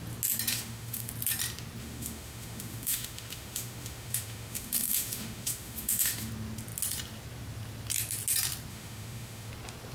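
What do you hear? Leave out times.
Small pieces of art glass being cut and shaped with hand tools: irregular sharp clicks and short scratchy snips.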